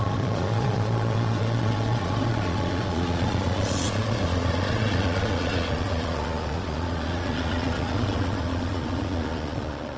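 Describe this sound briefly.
MBTA commuter train of bi-level coaches and diesel locomotive passing close, a loud steady rumble of wheels on rail with a strong low hum.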